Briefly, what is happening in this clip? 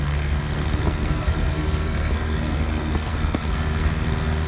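Piper Cub's air-cooled flat-four engine and propeller running steadily in flight, heard from inside the cockpit with a rush of wind noise.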